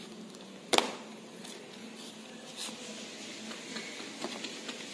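Handling noise from a child's toy writing-board set: a sharp knock about a second in, then light scattered clicks and rubbing as the board panel and magnetic letter pieces are moved.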